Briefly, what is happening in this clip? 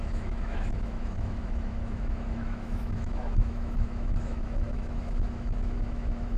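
Bus engine and road noise heard from inside while driving: a steady low rumble with a constant hum, and a couple of light knocks.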